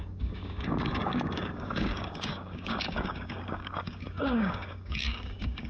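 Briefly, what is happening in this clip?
A loaded touring bicycle rolling down a steep, bumpy gravel road.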